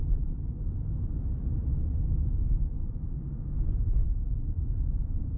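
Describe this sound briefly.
Steady low rumble of a car being driven: road and engine noise, with scattered faint ticks.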